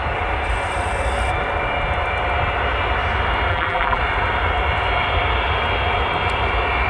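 Antonov An-124's four Progress D-18T turbofan engines at taxi power: a steady whine over a low rumble.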